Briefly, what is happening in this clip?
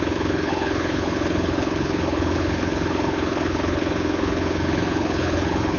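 A small boat's outboard motor running at a steady, unchanging speed.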